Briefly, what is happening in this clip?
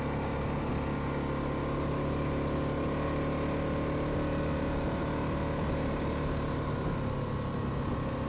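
Yamaha Grizzly 660 ATV's single-cylinder four-stroke engine running steadily under way.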